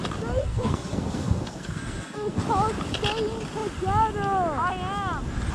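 Wind buffeting the microphone, with a person's voice calling out in several rising-and-falling, wordless-sounding calls in the second half.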